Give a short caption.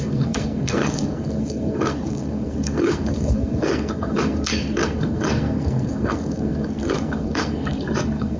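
Close-miked chewing and biting of food, with many short, sharp, wet clicks and crunches from the mouth and a few longer, noisier chews.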